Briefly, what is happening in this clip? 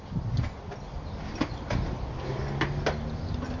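Skateboard wheels rolling over pavement, a rough rumble with sharp clicks as they cross cracks and joints.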